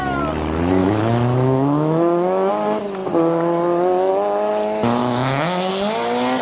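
Rally car engines revving hard under acceleration, the pitch climbing steadily and then falling back. The sound breaks off abruptly twice as one car gives way to the next.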